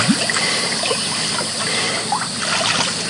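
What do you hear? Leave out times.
Small child splashing while swimming in a pool, arms and legs churning the water.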